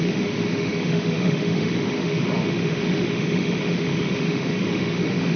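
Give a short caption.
Steady cabin noise inside an Airbus A320 on approach: a constant low hum of jet engines and airflow, with a few held tones over it.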